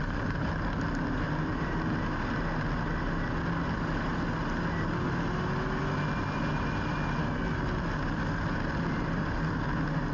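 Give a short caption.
Vehicle engines running steadily with a low rumble, unbroken throughout.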